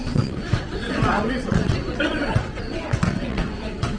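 A volleyball thumping several times at uneven intervals, the loudest thump a little under two seconds in, with voices talking in the background.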